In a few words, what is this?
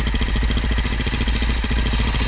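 dirt bike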